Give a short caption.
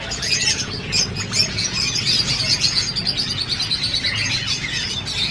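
Caged lovebirds chirping and squawking, many shrill calls overlapping.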